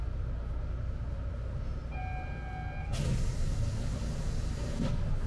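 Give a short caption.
Rokko Liner rubber-tyred automated guideway train running, heard from inside the car: a steady low rumble.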